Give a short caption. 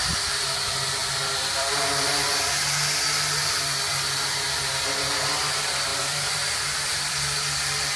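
Small H12C quadcopter's motors and propellers whirring steadily in flight.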